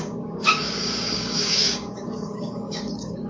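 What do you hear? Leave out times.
Beer poured from a Budweiser can into another drink can: a short click.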